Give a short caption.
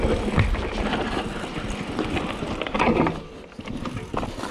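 Mountain bike riding down a rough, rocky dirt trail: tyres crunching over gravel and loose stones, with a constant rattle of small knocks from the bike and a low rumble.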